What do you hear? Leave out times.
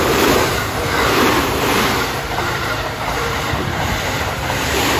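JR 285 series Sunrise Seto/Izumo sleeper train passing close by: rolling noise with a rhythmic clatter of wheels over the rail joints.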